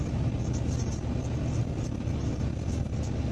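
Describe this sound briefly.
Steady low drone of a car cruising at constant speed, mostly tyre and engine rumble heard from inside the car.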